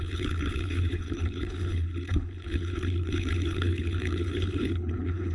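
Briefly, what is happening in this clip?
Steady rumbling riding noise of a BMX bike being ridden on wet pavement in the rain, picked up by a camera clamped to its frame.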